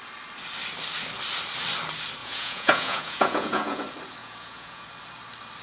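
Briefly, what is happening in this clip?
Bean sprouts stir-frying in a wok over a high gas flame: a loud sizzle that swells and falls in surges as the wok is tossed, with sharp clanks of metal now and then.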